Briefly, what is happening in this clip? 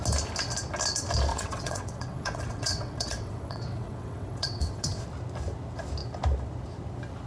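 Kitchen prep sounds: dried squid strips handled in a stainless steel bowl, with water dripping and the bowl clinking against the board.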